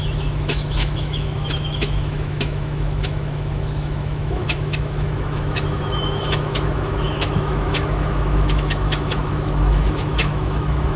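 Kitchen knife peeling the skin off a melon: a string of irregular, crisp clicks as the blade cuts through the rind, over a steady low hum.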